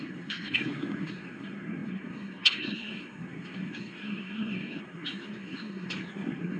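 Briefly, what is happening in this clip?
Osprey giving scattered short, sharp high chirps.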